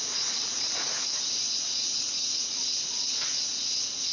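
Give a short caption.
Insect chorus: a steady, high-pitched, finely pulsing trill that holds at one level throughout.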